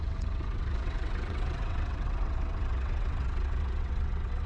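Renault 70-34 tractor's Perkins diesel engine running steadily at low revs, its sound mostly a deep, even rumble.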